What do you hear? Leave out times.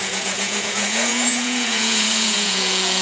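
Dodge Ram diesel pickup pulling a weight sled at full throttle, its engine under heavy load.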